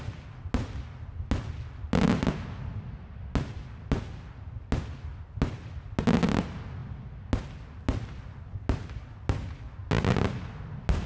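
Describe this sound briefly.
Daylight fireworks.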